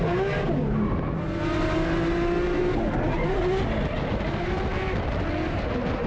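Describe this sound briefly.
A drifting Nissan Skyline R33's engine, fitted with individual throttle bodies, revving up and down over and over under load, with tyres squealing and skidding.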